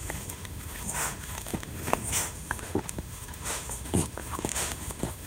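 Small Schnauzer-Yorkie mix dog licking a child's hand: faint, short licking smacks at irregular intervals.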